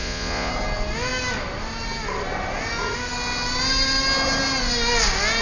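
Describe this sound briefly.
Small homemade airboat's motor and propeller whining, its pitch swooping down and back up several times as the throttle is worked.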